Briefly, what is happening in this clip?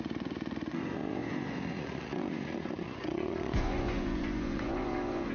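Dirt bike engine being ridden around a motocross track.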